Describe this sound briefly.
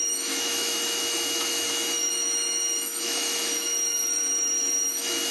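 Router table spinning a raised-panel bit, with a steady whine, as MDF panels are fed past it in a full-depth cut.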